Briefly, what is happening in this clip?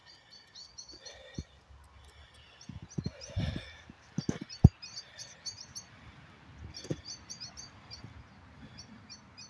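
Small birds chirping in short, repeated high phrases over quiet field ambience.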